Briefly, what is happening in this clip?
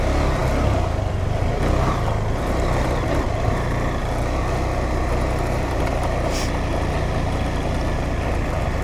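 Adventure motorcycle engine running at trail speed on a dirt track.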